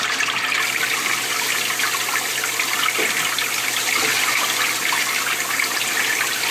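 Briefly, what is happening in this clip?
Steady trickle of running water in a home aquarium, with fine splashing and bubbling throughout.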